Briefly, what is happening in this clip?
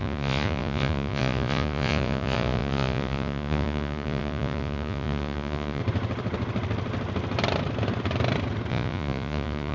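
Quad bike (ATV) engine idling steadily.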